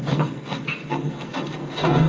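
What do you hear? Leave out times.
Screwdriver backing out Phillips screws from the sheet-metal floor panel of a gas oven: scattered small clicks and scrapes of metal on metal, with a few sharper knocks.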